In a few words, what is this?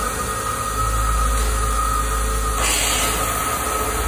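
cutting torch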